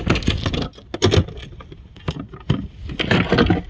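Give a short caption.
Handling noise: a phone's microphone rubbing and scraping against a cotton shirt as it is carried, in irregular rustles with a few sharp knocks.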